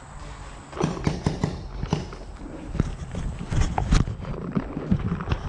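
Footsteps on a dirt path with gear knocking and rattling close to the mic, starting about half a second in as a series of sharp, irregular knocks.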